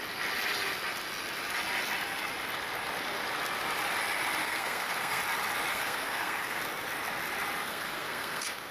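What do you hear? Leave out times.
OO gauge class 43 HST model train running round the layout.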